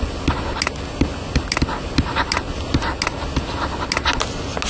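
Stylus tapping and clicking on a tablet screen during handwriting: irregular sharp clicks, about three a second, over a faint hiss.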